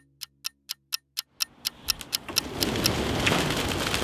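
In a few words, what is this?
crow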